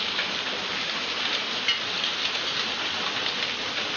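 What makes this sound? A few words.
rain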